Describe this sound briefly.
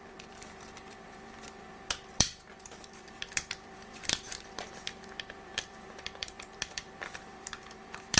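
Irregular small clicks and taps of the plastic case and circuit board of a Panasonic portable cassette player being handled and fitted back together.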